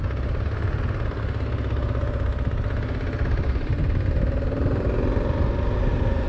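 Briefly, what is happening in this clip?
Kawasaki KLR 650 single-cylinder engine pulling away and accelerating through the gears.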